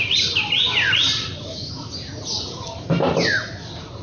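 A fast run of high chirps, about six a second, breaks off about a second in. A few downward-slurred high calls follow, and one louder, lower-pitched sound comes about three seconds in.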